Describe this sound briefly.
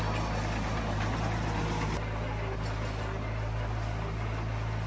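Komatsu D20P bulldozer's diesel engine running steadily.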